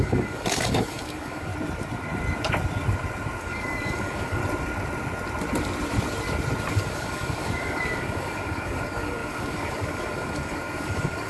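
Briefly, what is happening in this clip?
A fishing boat's engine running steadily with a constant hum, under the chatter of the crew hauling the net.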